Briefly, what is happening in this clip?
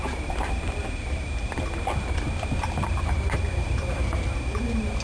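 Weimaraner puppy scrambling and pouncing after ice cubes, paws and body hitting the floor in scattered clicks and knocks.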